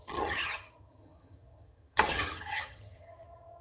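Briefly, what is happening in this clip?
Metal spoon scraping and knocking against a pan in about five short strokes.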